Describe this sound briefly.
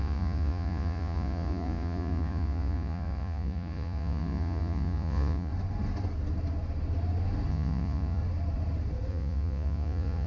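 Can-Am Defender HD10 side-by-side's V-twin engine running steadily as it drives on a dirt trail, heard from inside the cab.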